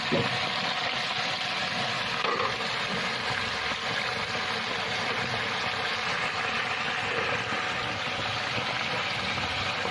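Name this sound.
frying chicken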